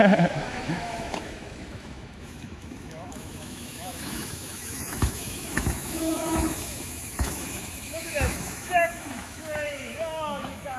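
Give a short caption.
Mountain bike ridden fast down a dirt trail, heard from a handlebar-mounted camera: wind rushing over the microphone, tyres on dirt and the bike's frame and chain rattling, with sharp knocks over bumps.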